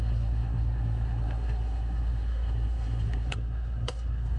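Mini excavator's engine running steadily as its bucket digs a trench, with two short sharp knocks about three and a half and four seconds in.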